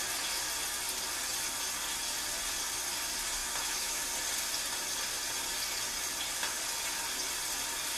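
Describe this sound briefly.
Steady rain falling, an even hiss that runs without breaks or individual drops standing out.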